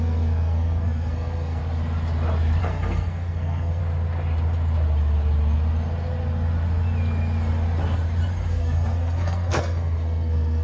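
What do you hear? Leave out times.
Diesel engine of a JCB crawler excavator running steadily under load as it swings to load a dump truck, its drone shifting slightly mid-way.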